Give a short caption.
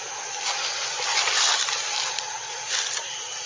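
Tropical forest ambience: a steady high-pitched insect drone, broken by short bursts of rustling noise.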